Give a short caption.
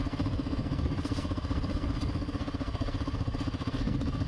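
ATV engine idling steadily while the four-wheeler sits stuck in a slushy creek.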